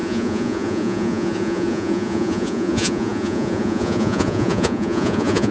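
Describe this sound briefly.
Strawberry jam boiling hard in an aluminium pan on full heat, a steady bubbling rumble that grows slowly louder as the boil builds. A few sharp knocks of a metal spoon against the pan come through it.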